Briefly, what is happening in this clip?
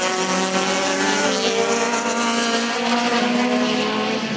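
Touring race car engines running hard, the engine note climbing under acceleration and dropping back at gear changes several times.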